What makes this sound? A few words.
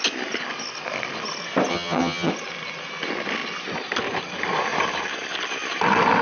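toy train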